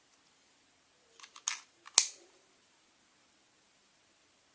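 Small plastic clicks from the battery compartment of a Dr Morepen GlucoOne BG-03 glucometer as a coin cell is fitted and the compartment is closed. A few light clicks come about one and a half seconds in, then one sharp, louder snap just after two seconds.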